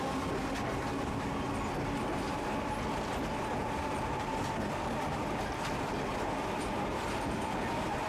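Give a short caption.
Hiroden 100-type tram car 101 running on street track, heard from inside the old wooden car: a steady rumble and clatter of wheels on rails.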